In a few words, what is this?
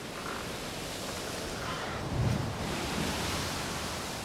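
sea waves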